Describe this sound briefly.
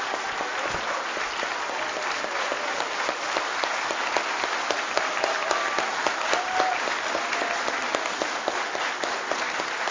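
A large crowd applauding.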